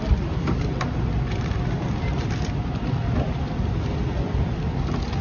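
Steady low background hum of a big-box store aisle, with a few light clicks as packaged gate hinges and latches are handled on the display hooks.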